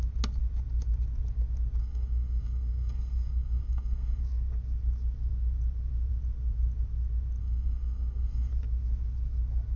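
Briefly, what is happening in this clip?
A steady low rumble, with a few faint light clicks of a precision screwdriver and tiny screws on the phone's metal bracket.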